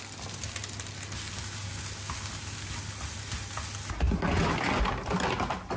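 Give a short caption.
Egg fried rice sizzling in a nonstick frying pan as it is stir-fried with chopsticks, with a few light clicks of the chopsticks on the pan.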